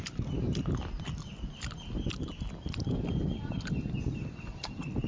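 Close-up mouth sounds of eating roast pork with the fingers: chewing with sharp, irregular lip smacks and clicks. A steady high tone runs behind.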